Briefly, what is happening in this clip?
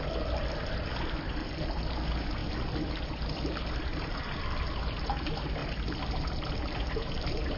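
Meat curry gravy bubbling in an open aluminium pot, a steady noisy rush with a faint crackle of bubbles.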